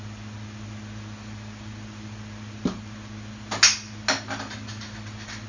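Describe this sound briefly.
A kitchen appliance's steady low electrical hum.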